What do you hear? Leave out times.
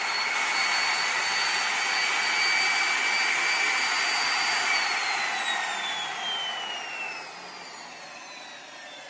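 Stand-mounted electric core drill running steadily while boring a hole in a concrete floor, its high motor whine creeping slightly upward in pitch.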